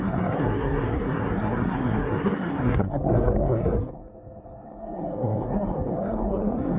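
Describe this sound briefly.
Loud, steady rushing of big-volume whitewater rapids, with waves splashing against the kayak and wind buffeting the action camera's microphone.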